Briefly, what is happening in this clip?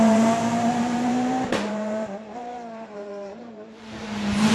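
Two S2000 rally cars pass one after the other: a Skoda Fabia S2000's engine fades as it drives away.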